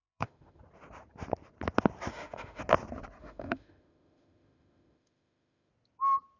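A headset microphone being handled as the headphones are put on and adjusted: close, irregular knocks, scrapes and rustles for about three and a half seconds. Near the end comes one short whistled note.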